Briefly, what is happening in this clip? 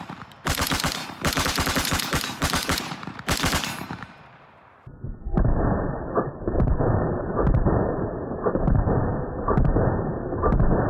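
Rapid gunfire from a short-barrelled AR-15 with a 7-inch 5.56 barrel, with shots coming in quick strings.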